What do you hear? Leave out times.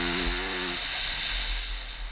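Yamaha motocross bike's four-stroke engine at race pace, heard on board.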